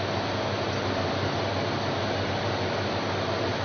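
Steady whooshing noise of fans or air conditioning, with no change in level.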